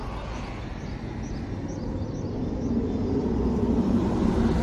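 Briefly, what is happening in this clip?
Road traffic passing on the adjacent road.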